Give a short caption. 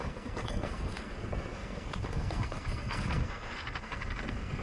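Wind buffeting the microphone over the rumble of mountain bike tyres on a dirt trail at speed, with frequent sharp clicks and rattles from the bike jolting over bumps.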